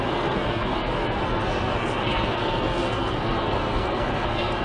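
Steady road, tyre and engine noise of a car driving at highway speed, heard from inside the car through the dash camera's microphone.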